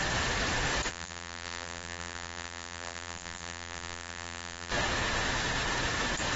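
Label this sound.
computer mouse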